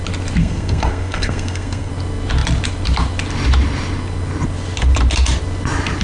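Computer keyboard typing: scattered keystrokes in short clusters, with pauses between them.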